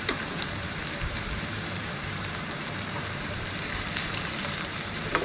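Thin round potato slices shallow-frying in a little hot oil in a pan: a steady sizzle with fine crackling. A couple of light clicks stand out, about half a second in and near the end.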